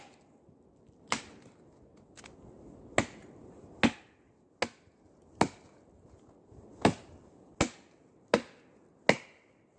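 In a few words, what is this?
axe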